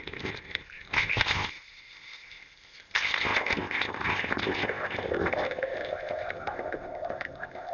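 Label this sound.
sea water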